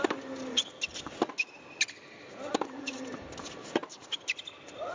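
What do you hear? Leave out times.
Tennis arena crowd murmuring and talking between points, with sharp clicks of a tennis ball bouncing on the indoor hard court before a serve.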